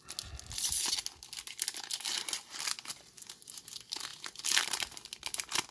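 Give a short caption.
Foil wrapper of a Magic: The Gathering set booster pack being torn open and crinkled.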